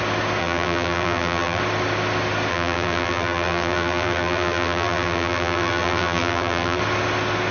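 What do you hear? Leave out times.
Heavy diesel machinery running steadily, a constant drone, as a hydraulic log loader lifts and swings logs onto a log truck.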